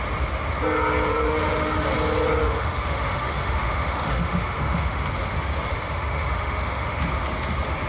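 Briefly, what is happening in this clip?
Passenger train running at speed, heard from inside the coach as a steady rumble on the rails. Over it.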